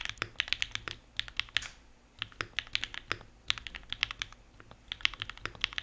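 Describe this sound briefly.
Continuous fast typing on a Mode Eighty mechanical keyboard: a dense, quiet stream of key clacks with brief pauses. The keyboard has lubed and filmed Durock POM switches with PE switch pads under EPBT PBT keycaps, on an FR4 plate in a stack mount.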